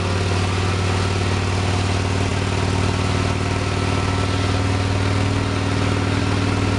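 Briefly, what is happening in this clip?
Vintage Indian motorcycle engine running at a steady idle.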